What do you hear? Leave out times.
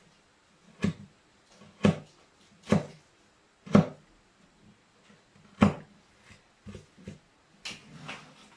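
Hand carving gouge cutting into a wooden relief panel.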